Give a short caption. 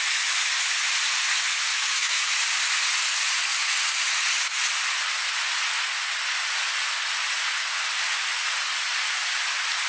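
Rushing river water tumbling over rocky rapids: a steady hiss of white water that shifts slightly in level a few times.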